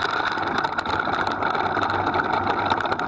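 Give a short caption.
Steady running noise of a dryland dog-training rig moving fast along a dirt forest track behind a two-dog team, unbroken and without change in pace.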